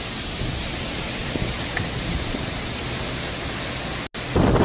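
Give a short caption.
Tropical cyclone wind and heavy rain.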